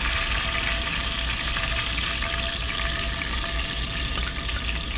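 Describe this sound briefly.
Chicken frying in shortening in a cast-iron skillet: a steady, loud sizzle of hot grease around pieces that are browned and nearly done.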